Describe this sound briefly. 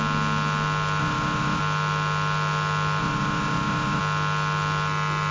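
Steady electrical hum from the stage sound system.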